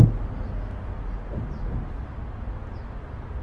Standing under Vytautas The Great bridge in Kaunas. Dripping water from above...
Kauno miesto savivaldybė, Kauno apskritis, Lietuva